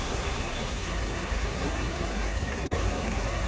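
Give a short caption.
Toyota 4A-GE 20-valve 'silvertop' inline-four with individual throttle bodies, idling steadily and quietly just after its first start following an engine swap.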